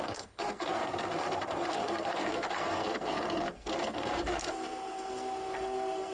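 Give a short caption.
Contour cutter running as its blade carriage and paper roller cut around a printed graphic.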